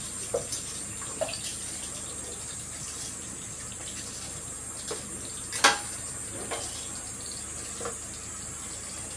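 Wooden spoon stirring spaghetti in a steel pot over a steady watery hiss from the stove, with a few light knocks of the spoon against the pot, the loudest about five and a half seconds in.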